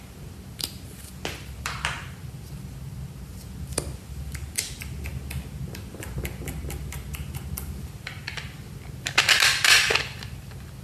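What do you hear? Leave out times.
Hands working slime and small plastic containers, heard as bursts of crinkling and crackling with scattered clicks.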